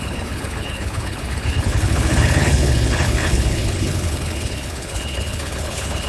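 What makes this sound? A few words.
truck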